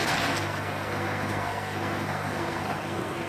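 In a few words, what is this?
machine hum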